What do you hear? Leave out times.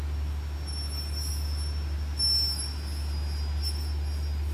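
Diesel engines of a stationary passenger train running at idle: a steady low hum. A faint high squeal.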